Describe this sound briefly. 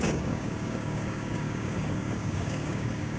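Motorcycle engine running steadily at cruising speed, with heavy wind and road rush.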